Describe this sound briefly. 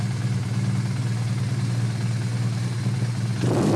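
BMW R 1200 R boxer-twin engine through an aftermarket slip-on silencer, idling and blipped with about eight quick throttle revs in a row. After a cut it idles again.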